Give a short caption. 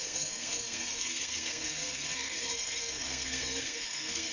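Electric angle grinder running steadily with its disc grinding rust off the steel blade of an old meat cleaver.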